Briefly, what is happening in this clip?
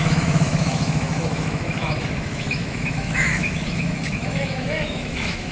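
Indistinct murmur of a gathered outdoor crowd, a steady bed of voices that swells and fades.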